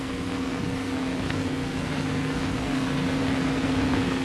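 Steady hiss with a low, constant electrical hum: the background noise of an old film soundtrack.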